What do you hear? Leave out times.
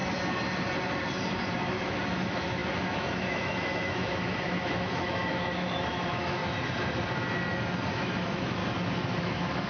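Double-stack intermodal freight train rolling past: a steady rumble of wheels on rail with several steady ringing tones over it.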